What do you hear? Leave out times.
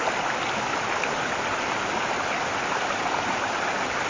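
Running water rushing steadily and evenly, the continuous sound of flowing water.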